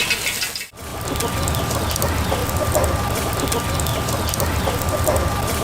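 Chickens clucking and small birds chirping over a low, steady rumble. The sound cuts out briefly about half a second in and again near the end.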